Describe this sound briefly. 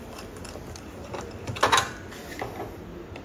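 Irregular light clicks and taps of small screws and a hex screwdriver being handled against the 3D printer's housing as its bottom cover is refitted.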